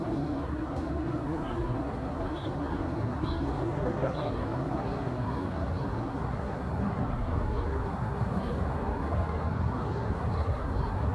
Soundscapes > Nature
2025 04 11 12H14 Le soler lac XY
Subject : Next to the lake in "Le soler". Date YMD : 2025 04 11 08h28 Location : Le soler France. Hardware : Zoom H2n XY Weather : Processing : Trimmed and Normalized in Audacity. Notes : Facing west.